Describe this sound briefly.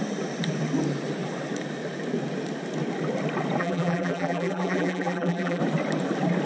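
Underwater ambient noise picked up by a GoPro camera in its waterproof housing: a steady muffled rush with faint scattered clicks.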